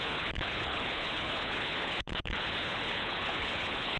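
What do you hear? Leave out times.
Loud, steady static hiss with no other sound in it, broken by a few brief dropouts: a fault in the recording's audio track rather than any sound in the room.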